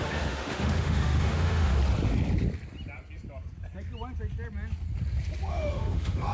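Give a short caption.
Can-Am Renegade 1000 XMR ATV engine running stuck in deep mud water, revving in repeated surges as the quad is throttled and pushed to work it free.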